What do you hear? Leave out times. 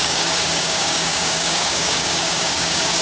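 Whole fish deep-frying in a wok of hot oil: a steady sizzle and bubbling, with a faint steady hum underneath.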